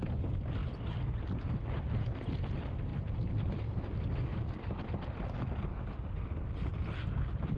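Strong wind buffeting the microphone aboard a small open sailing boat, a continuous low rumble with gusty flickers, over the rush of a choppy sea around the hull.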